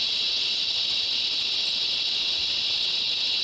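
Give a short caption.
Insect chorus.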